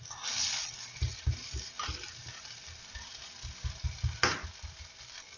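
Lentil burger patty sizzling faintly in oil in a nonstick frying pan as a slotted metal spatula presses on it, with a few sharp clicks and scattered low thumps.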